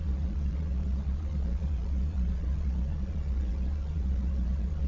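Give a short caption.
Steady low background hum with a few faint, higher steady tones over it, unchanging.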